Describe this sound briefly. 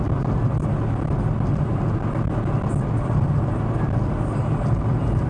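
Astra's road noise heard from inside the cabin while cruising on a highway at about 120–130 km/h: a steady low hum of engine and tyres under an even rush of wind and road noise.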